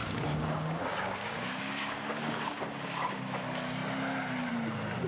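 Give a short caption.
Cadillac 4.9 L V8 engine revving hard again and again while the car spins its wheels and slides through mud and snow.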